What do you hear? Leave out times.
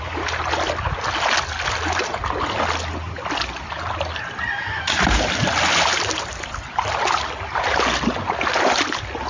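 Shallow river water splashing and sloshing as hands move stones about underwater.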